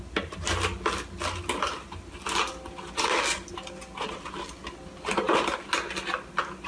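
Thin plastic bottle crackling and clicking in the hands, a run of sharp irregular clicks, as a small plant is pushed into its open end.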